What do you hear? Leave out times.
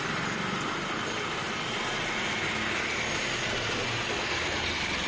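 Sweet bondas deep-frying in a wide iron kadai of hot oil: a steady sizzling hiss, with a low, steady rumble underneath.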